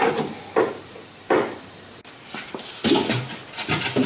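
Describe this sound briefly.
Hand-tool work and parts handling: scattered clicks, knocks and light clatter of metal and hard plastic.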